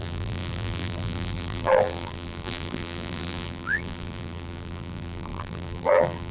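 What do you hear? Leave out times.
Boxer dog barking.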